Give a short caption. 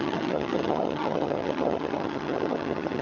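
Caterpillar 345CL excavator's diesel engine running steadily under hydraulic load, with occasional metal clanks from the bucket and machine.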